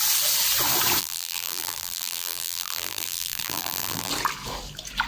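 Kitchen tap running into an aluminium pot of rice in a sink while a hand swirls and rubs the grains to wash them. The flow stops about four seconds in, leaving small splashes of water in the pot.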